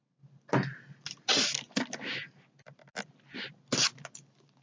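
A clear plastic zip-top bag full of small plastic toy figures being handled: irregular crinkles and rattles with a few sharp clicks.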